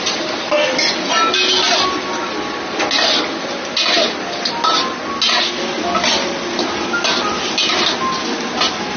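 Metal spatula scraping and knocking against a wok at irregular intervals as raw shell-on shrimp are stirred into a bubbling garlic-butter and oyster-sauce liquid, with sizzling underneath.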